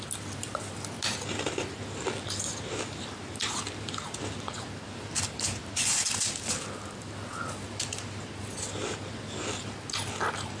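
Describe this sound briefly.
Close-miked biting and chewing of flaky freezer frost: irregular crisp crunches and crackles.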